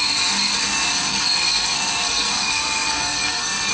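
A PE wood-plastic composite decking profile extrusion line running steadily: a continuous machine drone with several steady high-pitched tones over it.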